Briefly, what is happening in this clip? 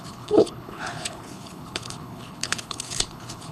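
Tape and a thin plastic solder-paste stencil being peeled off a circuit board and its cardboard jig, giving a run of crackles and small clicks with a few tearing sounds.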